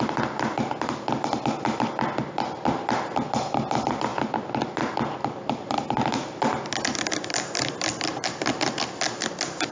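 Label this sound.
tapping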